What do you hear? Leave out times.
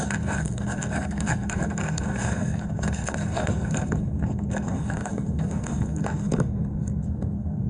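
A folded paperboard Chinese takeout box being pried open, its flaps scraping and rustling.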